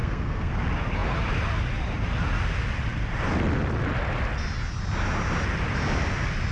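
Wind rushing and buffeting over the microphone of an action camera in flight under a paraglider, a loud steady rumble.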